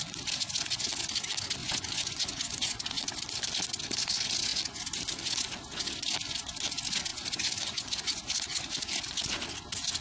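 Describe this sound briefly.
Fast, dense crinkling and crackling of folded paper units being handled and pushed into a 3D modular origami swan, sped up.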